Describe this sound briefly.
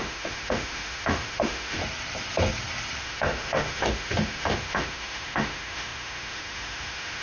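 Wooden spatula chopping and scraping raw ground beef in a cast-iron skillet.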